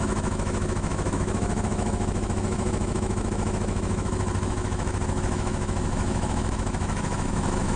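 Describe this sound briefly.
Engine and propeller of a T-6 Texan, a nine-cylinder Pratt & Whitney R-1340 radial, running steadily in flight and heard from inside the cockpit.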